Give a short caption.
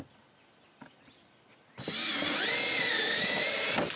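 Cordless drill boring through a plastic trim panel with a honeycomb core.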